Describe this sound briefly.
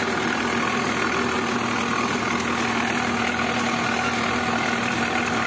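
Preet 6049 tractor's four-cylinder diesel engine running steadily under heavy load, heard from the driver's seat while pulling a disc harrow through worked soil. The engine note holds an even pitch throughout.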